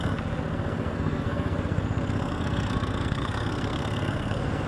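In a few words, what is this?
tractor engine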